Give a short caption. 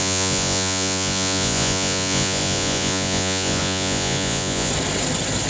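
An old Farmall tractor's engine running steadily under load while driving a pull-type corn picker through the PTO. The picker's machinery runs with it as one continuous, even din.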